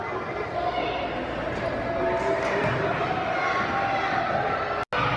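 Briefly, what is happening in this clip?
Basketballs bouncing on a hardwood gym floor among the chatter and shouts of players and spectators, echoing in a large hall.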